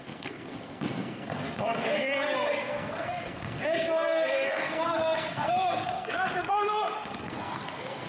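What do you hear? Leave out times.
A basketball bouncing on an indoor court floor during play, with players' running footsteps and voices and calls carrying through a large sports hall.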